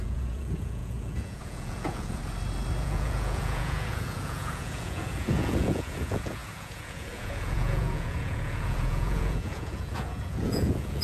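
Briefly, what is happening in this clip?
Heavy diesel earthmoving machinery working, with a deep engine rumble throughout.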